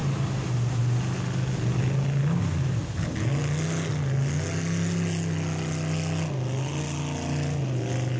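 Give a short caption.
Racing jet boat engine running hard at high revs, its pitch dipping and climbing again a few times as the boat works through the rapids, over the steady rush of whitewater.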